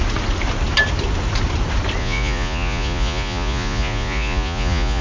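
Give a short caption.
Steady rain pattering.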